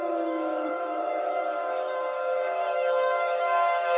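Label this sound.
siren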